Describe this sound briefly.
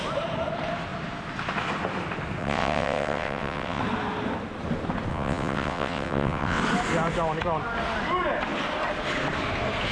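Hockey skate blades scraping and carving on the ice during play.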